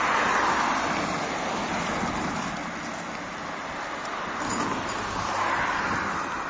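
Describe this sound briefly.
Road traffic: cars passing close by on asphalt, their tyre and engine noise swelling and fading a few times.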